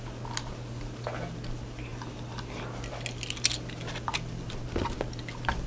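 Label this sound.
clicks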